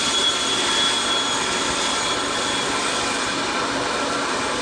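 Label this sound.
bandsaw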